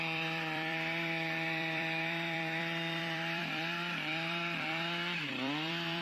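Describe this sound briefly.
Stihl MS 881, a large 121.6 cc two-stroke chainsaw, running flat out through mahogany wood.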